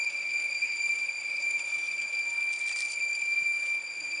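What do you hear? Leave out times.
Train on the Bière–Apples–Morges railway running, with a steady high-pitched whine held at one pitch throughout.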